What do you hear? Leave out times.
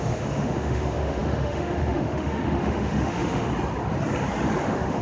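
Steady rumble of city street traffic mixed with wind on the microphone, with no distinct events.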